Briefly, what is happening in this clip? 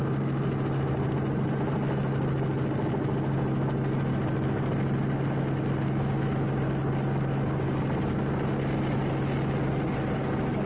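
Robinson R44 helicopter's six-cylinder piston engine and rotors running steadily, heard from inside the cabin as a loud, constant low hum with steady overtones, through the descent and touchdown on grass.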